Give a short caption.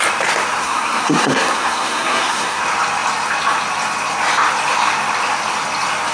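Cooking oil poured into a nonstick frying pan.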